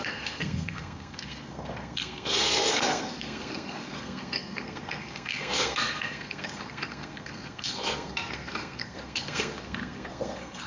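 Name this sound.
slurping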